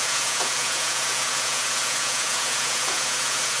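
Car engine idling steadily, heard as an even hum and hiss.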